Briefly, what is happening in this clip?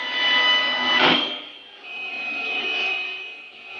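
Several FDM 3D printers running together, their stepper motors whining in swells that rise and fall as the print heads move.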